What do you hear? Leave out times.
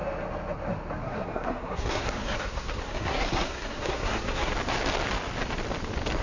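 Dashcam recording of driving in traffic.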